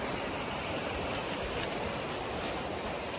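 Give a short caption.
Steady rushing of a fast-flowing river, a constant hiss with a low rumble underneath.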